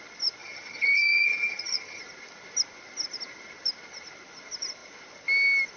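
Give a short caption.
European golden plover calling.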